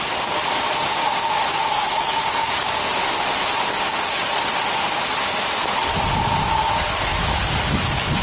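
Steady high-pitched buzzing of insects, with a second, lower steady drone beneath it. A low rumble comes in about five and a half seconds in.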